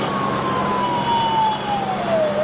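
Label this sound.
fire engine siren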